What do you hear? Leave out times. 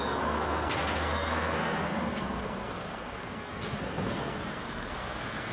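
Road traffic driving past: engines and tyre noise of vehicles including a coach bus, a steady loud rumble with a couple of sharp knocks.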